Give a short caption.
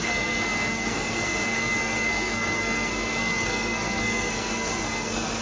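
Steady fan-like hum of bakery equipment and ventilation.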